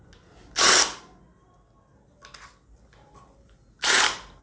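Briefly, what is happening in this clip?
A cordless drill driving a reciprocating saw attachment.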